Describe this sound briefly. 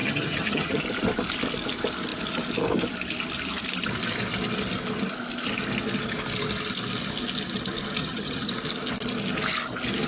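Water running steadily from a tap, with scattered sharp clicks and knocks throughout.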